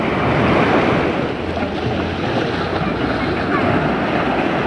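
Small sea waves washing in and splashing against a rock breakwater, a steady rushing surf, with wind buffeting the microphone.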